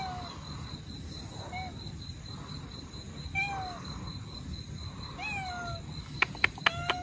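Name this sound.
kitten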